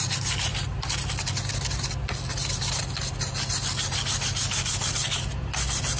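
A wooden block rubbed rapidly back and forth over the metal lug of a truck's battery jumper strap, making a fast, steady scraping as it scours off corrosion. There are a few sharper knocks along the way.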